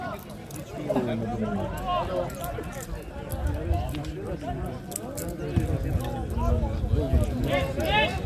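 Indistinct talk among spectators, with one voice rising louder near the end; a low rumble lies under it from about three seconds in.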